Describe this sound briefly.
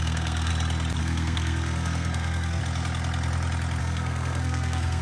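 Tractor's diesel engine running loud and steady as it drives along, heard close up from the driver's seat.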